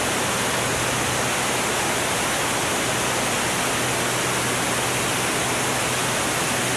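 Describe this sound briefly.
Steady rush of wind and engine noise on a camera mounted outside a Formula One class race plane in flight, with a low steady drone underneath. The level does not change throughout.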